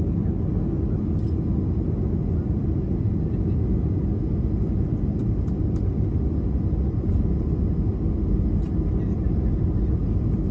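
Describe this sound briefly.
Steady, loud low rumble of an Airbus A320 heard inside the cabin as the airliner rolls along the ground toward takeoff, with a faint steady whine above it.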